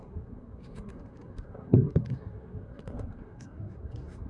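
Computer keyboard keys clicking in scattered light taps, with one louder low thump about two seconds in.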